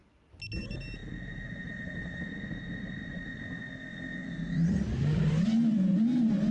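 Small self-built FPV quadcopter's brushless motors and propellers starting up about half a second in, with a steady high whine while idling. From about four and a half seconds in it gets louder and the whine rises and wavers up and down with the throttle as the quad starts flying.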